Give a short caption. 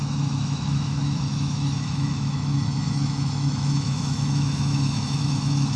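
Steady engine drone, a low hum with a faint high whine above it, holding even throughout.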